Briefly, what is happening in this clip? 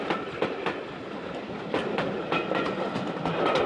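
Steam-hauled train passing close by. It builds slowly as it approaches.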